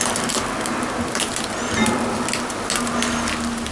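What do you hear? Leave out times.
Custard pudding mixture poured from a plastic bowl into a plastic mold, a soft wet pour with scattered sharp clicks and taps.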